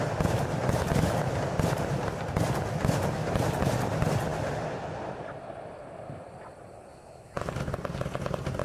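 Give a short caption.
Pyroshow Display Paradise 241-shot compound firework cake firing in a dense, rapid stream of launch thumps and bursting shells.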